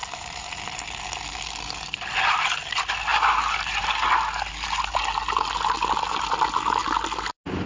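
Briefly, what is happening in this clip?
Small gravel stones scraping and crunching as they are handled in a plastic tub and poured into a plastic bottle.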